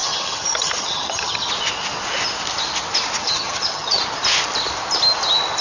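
Small woodland birds chirping in short high notes, over soft rustling of dry leaf litter under a dog's paws, with a few sharp twig-like clicks about a second in. A louder rustle of leaves comes near the end.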